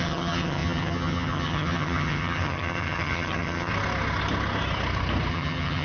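Diesel engine of an ACE 16XW pick-and-carry mobile crane running steadily, its low hum easing about two and a half seconds in and building again near the end. A couple of light clicks sound in the middle.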